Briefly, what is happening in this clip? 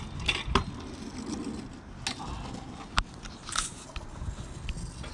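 Kick scooter rolling over rough asphalt, a gritty rolling noise broken by several sharp clacks.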